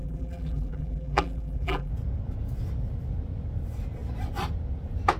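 Kitchen knife slicing raw beef on a cutting board, with four sharp knocks of the blade against the board, the loudest near the end, over a steady low rumble.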